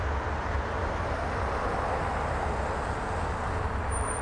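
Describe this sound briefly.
Steady jet airliner engine noise at an airport.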